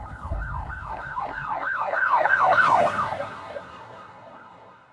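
Emergency vehicle siren wailing in a fast yelp, about three rising-and-falling sweeps a second. It swells louder to a peak about three seconds in, then fades away.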